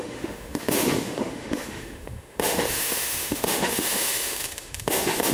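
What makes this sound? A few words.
firework barrage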